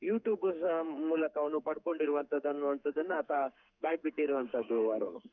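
Speech only: a voice talking quickly in short phrases, with brief breaks about half a second and three and a half seconds in.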